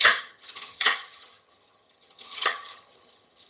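Kitchen knife cutting a cabbage head into pieces on a plastic cutting board: four separate cuts, the first two close together, then one about half a second in and the last near three seconds.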